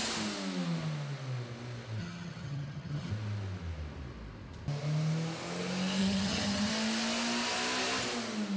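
Turbocharged Honda B18 non-VTEC four-cylinder pulling under load on a hub dyno. The note climbs at full throttle, then falls away as the revs drop off. A second pull starts about halfway, climbs again, and falls away near the end.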